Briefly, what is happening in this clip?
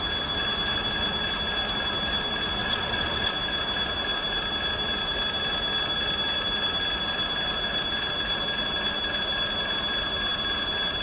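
Steady, unchanging high-pitched ringing tones over the faint sound of a freight train of tank cars rolling away.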